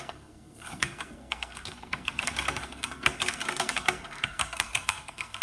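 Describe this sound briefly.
Fast, continuous typing on a Keychron K4 wireless mechanical keyboard with Gateron Brown switches: a dense clatter of keystrokes, broken by a few short pauses.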